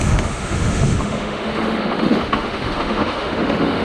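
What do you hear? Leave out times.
Electric mountain bike rolling down a rocky dirt singletrack: tyre noise over dirt and stones, rumble of wind on the microphone, and a few sharp clicks and rattles from the bike.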